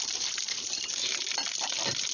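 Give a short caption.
Water gushing from an outdoor tap onto a concrete slab while steel cups and bowls are rinsed under it, with occasional clinks of metal on metal.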